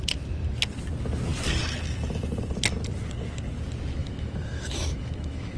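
Spinning rod and reel being handled and cranked: a few sharp clicks and a short rattly ticking from the reel, over a low steady rumble.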